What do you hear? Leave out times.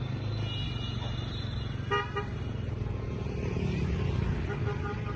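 Roadside traffic.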